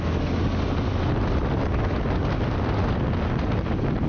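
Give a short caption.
Heavy wind rush on the microphone of a Yamaha Tracer 7 motorcycle on the move, with the bike's 689 cc parallel-twin engine and road noise rumbling steadily underneath.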